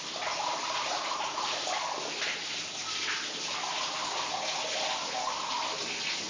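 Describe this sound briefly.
Tap water rushing through a homemade Tesla turbine with a rotor of hard-disk platters, with water spraying and splashing from the housing as a steady hiss.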